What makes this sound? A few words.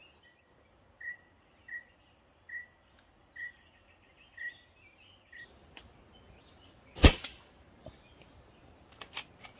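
gunshot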